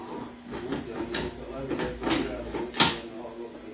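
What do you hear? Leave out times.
Steel clutch plates and friction discs clinking and rattling against each other and the metal drum as a 6-speed automatic transmission's clutch pack is handled and lifted out.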